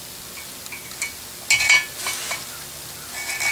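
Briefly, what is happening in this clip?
Metal parts clinking and knocking as a two-stroke reed cage is handled and fitted against the cylinder's intake port: a few light clinks.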